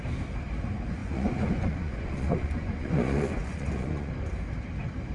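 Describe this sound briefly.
Hankyu 8000 series electric train running along the line, heard from the driver's cab.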